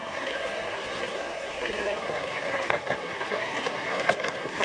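Tefal Juiceo ZC150 slow juicer with a 150 W motor running quietly, a steady hum with a faint tone. A few short cracks come as the auger crushes pieces of red cabbage.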